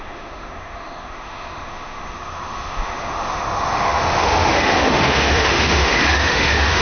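Double-deck TGV high-speed train approaching and passing at speed. A rushing noise builds and becomes loud about four and a half seconds in, with a regular pulse about twice a second as the carriages go by and a faint high whine.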